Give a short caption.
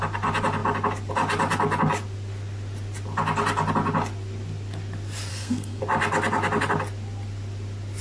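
A coin scratching the latex coating off a paper Mega Cashword scratchcard.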